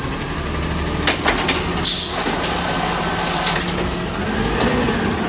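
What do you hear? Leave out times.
Automated side-loader garbage truck running at the curb while its hydraulic arm grabs and lifts a trash cart, with scattered metallic clanks and knocks from the arm and cart.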